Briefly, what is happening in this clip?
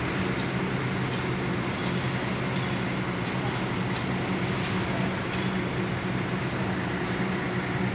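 Heavy diesel machinery running steadily: a Cat hydraulic excavator working beside a Hino box truck stuck in mud.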